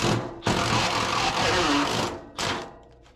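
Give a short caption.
Cordless drill with a step bit cutting through the sheet-metal housing of a walk-in cooler evaporator. It runs in two long bursts.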